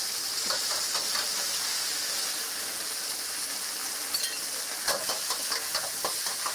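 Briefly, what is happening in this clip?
Steady street traffic noise for the first part. After a sudden cut, a steady hiss of stir-frying over a gas burner.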